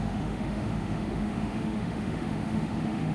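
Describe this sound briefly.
A ship's engine running steadily: a low drone with a few held tones, over a constant rush of noise.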